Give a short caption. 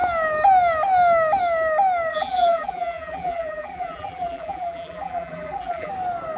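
Ambulance siren.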